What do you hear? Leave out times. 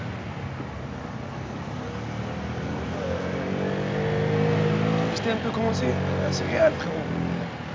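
Motor scooter engine running under way, its pitch rising and falling in several surges as it accelerates and eases off.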